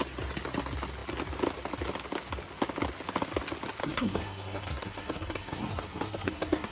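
Rain falling on a tent: many irregular drop taps, over a low steady hum.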